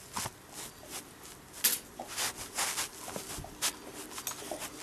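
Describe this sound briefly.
A cat scuffling and rolling on carpet while batting a toy on a string: a run of short scratchy rustles and bumps.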